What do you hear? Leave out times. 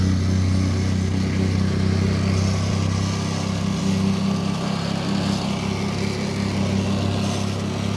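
Vibratory plate compactor running steadily, its small engine driving the steel plate as it compacts damp soil.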